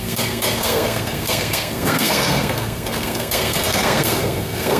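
Metal clicks and knocks, with two longer scraping creaks about two and four seconds in, as a steel pipe slipped over a bent vintage motorcycle handlebar is levered to bend the bar back straight.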